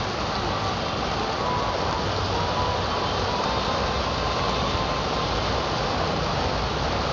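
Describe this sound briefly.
Rain falling steadily in a thunderstorm, a dense even hiss that does not let up.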